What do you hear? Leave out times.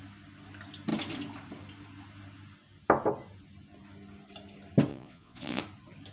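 Water sloshed and poured out of glass jars, with the jars knocking and clinking as they are handled and set down on the countertop, about eight separate sounds.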